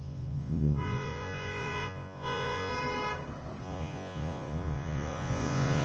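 A vehicle horn sounding two steady blasts of about a second each, over traffic noise that swells toward the end as vehicles pass.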